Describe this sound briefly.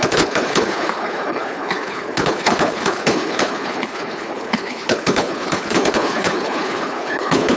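Fireworks display.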